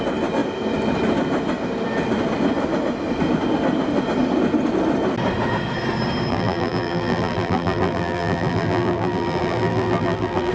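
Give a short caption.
Loaded coal hopper cars of a long freight train rolling steadily past over a steel girder bridge, a continuous rumble and clatter of wheels on rail joints. Thin high wheel squeal rings over it, fading and returning.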